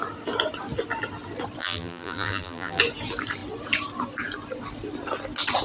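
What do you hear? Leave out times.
Wet chewing and mouth sounds of someone eating rice and curry by hand, with soft squishing of fingers mixing rice on a plate. A few short sharp smacks stand out.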